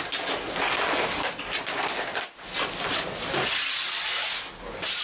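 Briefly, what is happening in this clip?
A cloth scrubbed hard back and forth across a carpet-tiled floor, in a run of uneven rubbing strokes.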